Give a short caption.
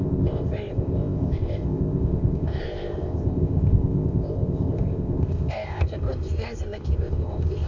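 Steady low rumble of a moving car heard from inside the cabin, the road and engine noise of the drive, with brief snatches of voices now and then.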